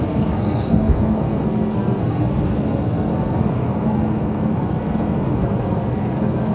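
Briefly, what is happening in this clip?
Steady low rumble of a car's tyres and engine heard inside the cabin while driving on wet pavement.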